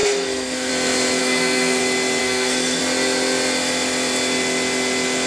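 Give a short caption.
Electric 1,800-watt high-pressure washer running with the gun's trigger held, its motor and pump giving a steady whine over the hiss of the water jet spraying out.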